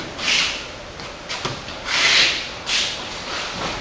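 Bare feet sliding and shuffling on vinyl tatami mats, with the gi's cloth rustling, as a judoka steps through footwork alone: a few soft swishes about half a second in, around two seconds in and just before three seconds, with a small tap in between.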